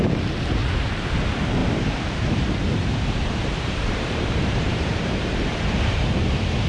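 Wind buffeting the microphone with a deep, unbroken rumble, over the steady wash of small surf breaking on a sandy beach.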